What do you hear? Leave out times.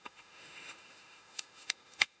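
A few sharp clicks and taps of an axe and its leather sheath being handled, the sheath's brass stud fastener and the steel head knocking.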